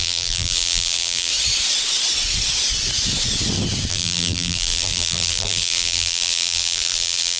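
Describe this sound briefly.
Steady high whirring hiss of a Lego Technic 8x8 trial truck's 9V RC motors and gear trains as it crawls over wooden blocks.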